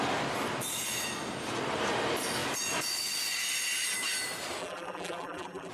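Double-stack intermodal freight cars rolling past at close range, with a steady rumble of wheels on rail. From about half a second in until about four seconds in, a high-pitched squeal of steel wheels rides over the rumble.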